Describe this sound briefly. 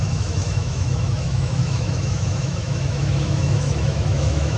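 Steady low engine rumble, like a motor vehicle running.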